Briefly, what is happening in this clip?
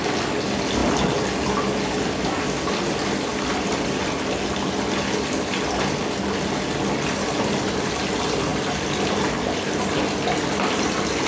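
Water from a small homemade rock fountain splashing and trickling steadily down its face into the pool at its base, with a steady low hum underneath.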